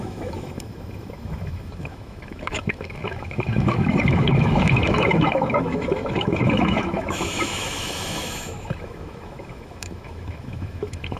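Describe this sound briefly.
Scuba diver breathing through a regulator underwater: a short hissing inhale.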